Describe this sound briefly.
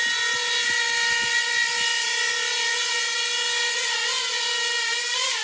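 Coaxial multicopter's motors and contra-rotating propellers whirring in flight.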